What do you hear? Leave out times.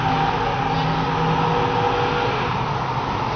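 Kawasaki Nippon Sharyo C751B metro train running between stations, heard from inside the car over its motors, with a steady rumble of wheels on track and a constant high whine.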